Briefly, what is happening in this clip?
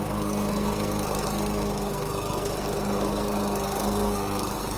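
Walk-behind gas lawn mower engine running steadily while cutting shaggy grass.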